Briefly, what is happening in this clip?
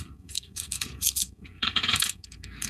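Small clicks, scrapes and short crackles from handling plastic model parts and sticky tape, about six brief sounds spread out with gaps between them.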